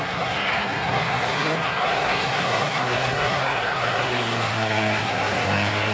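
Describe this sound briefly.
A race car engine running steadily at low revs, with the chatter of a crowd of spectators over it.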